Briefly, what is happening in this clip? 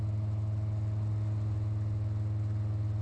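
Magni M24 gyroplane's engine and pusher propeller running steadily in flight, a loud even drone heard from inside the enclosed cockpit.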